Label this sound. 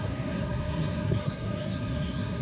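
animal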